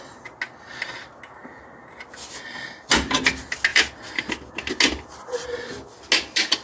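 Scattered clicks and knocks of hands working a mounting bolt into a replacement alternator as it is seated in its bracket. It is quiet at first, with a burst of knocks about three seconds in and two sharp clicks near the end.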